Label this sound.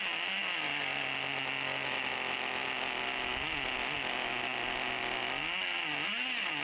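nitro RC engine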